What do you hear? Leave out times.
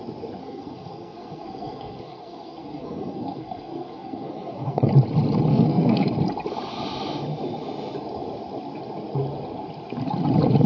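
Scuba diver breathing underwater through a regulator.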